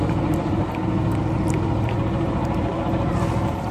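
An engine running steadily with a low hum, with faint drips and ticks as a wet nylon fishing net is hauled over the side of a wooden boat.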